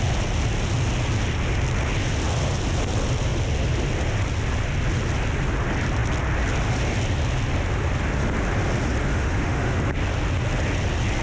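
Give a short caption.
Loud, steady wind rush buffeting a GoPro's microphone at speed, over the scraping hiss of a snowboard riding on hard snow.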